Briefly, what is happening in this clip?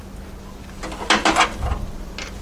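Scattered metallic clanks and knocks of engine parts being handled by hand, about eight in all, some in quick pairs.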